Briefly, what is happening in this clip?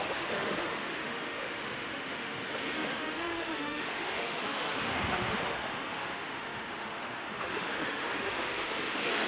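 Sea waves washing onto the shore.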